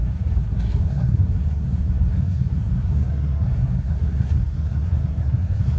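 A steady low mechanical hum, with a few faint light ticks over it.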